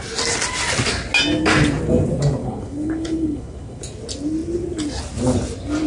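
A pigeon cooing, several low coos that rise and fall, each about half a second long, in the second half. Sharp clinks of steel dishes, the loudest about a second in.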